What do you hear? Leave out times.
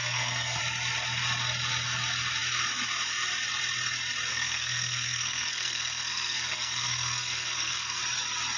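Steady low hum with an even hiss of background noise.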